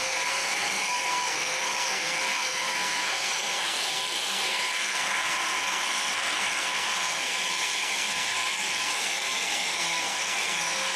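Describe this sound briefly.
Handheld electric grinder sanding the surface of a turned African padauk vase, its motor whine mixed with the rasp of the disc on the wood.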